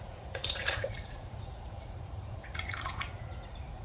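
Liquid glaze sloshing inside a bisque-fired ceramic tumbler and being poured out into a container, faint dripping and trickling in two short spells, about a second in and again around three seconds in.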